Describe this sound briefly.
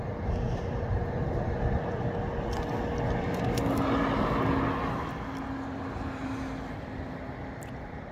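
Wind gusting on the microphone in light rain, with a vehicle passing.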